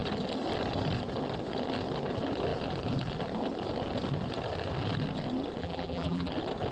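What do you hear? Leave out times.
Battery-powered Plarail toy train's motor and gears running steadily while it carries a camera car along plastic track, with scattered sharp clicks.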